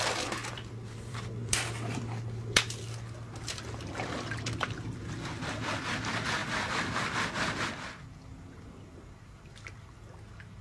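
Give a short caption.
Shallow creek water rushing and splashing as gravel is dug and scooped with a shovel.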